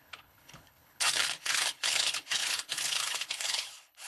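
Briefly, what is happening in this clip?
Electric impact wrench with a 3/4-inch socket run in bursts on the axle-shaft flange nuts of a deuce-and-a-half truck's rear hub, loosening them.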